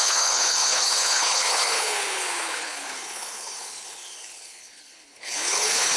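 Corded electric drill pre-drilling pilot holes into wooden stretchers: the motor runs at full speed, winds down with a falling whine over about three seconds after the trigger is released, then spins back up to speed about five seconds in.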